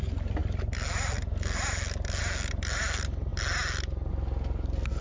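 Line pulled off a conventional fishing reel in free spool in five quick arm-length strokes, the reel's clicker ratcheting in a burst with each pull, its pitch rising and falling with the speed of the line. A steady low hum of the boat's motor runs underneath.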